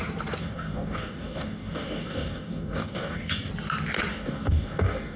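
Close-miked chewing of a mouthful of food with soft wet mouth sounds. A few sharper smacks and clicks come in the last two seconds.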